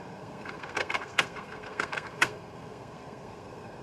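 Canon imagePROGRAF PRO-1000 photo printer's paper-feed mechanism clicking about eight times in a quick run, trying to pick up a sheet of card from the rear feed without catching it.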